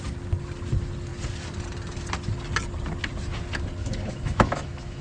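Wind on the microphone and water moving around a small boat, over a steady low hum, with a few short sharp knocks or splashes. The loudest comes just under five seconds in.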